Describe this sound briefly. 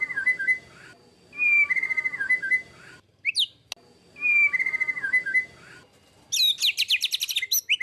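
White-rumped shama (murai batu) singing: loud, varied whistled phrases separated by short pauses. Bursts of harsh, rapid high rattling notes.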